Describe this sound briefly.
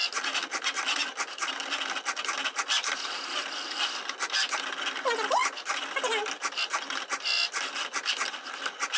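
Cricut Maker cutting machine running its test cut: the carriage motors whir, with quick clicks and short rising and falling whines as the blade moves over the card and the mat feeds.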